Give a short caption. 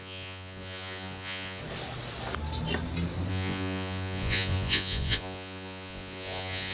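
Metal handling on a steel plate: a flat 5160 car-spring steel bar and a steel square are set down and slid into place.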